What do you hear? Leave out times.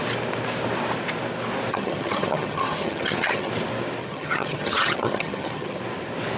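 Paper pages and cover of a picture book being flipped and handled, making scattered rustles and soft taps in short clusters.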